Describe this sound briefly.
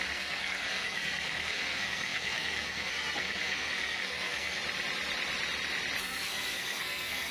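Band sawmill cutting lengthwise through a squared teak beam: the blade and its motor run with a steady, high-pitched whine and hiss.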